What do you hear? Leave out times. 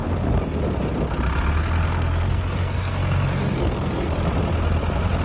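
Ford 6610 tractor's diesel engine running steadily under load while pulling a three-bottom plow through partly frozen ground.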